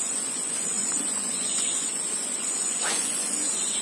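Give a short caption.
Steady high-pitched drone of insects.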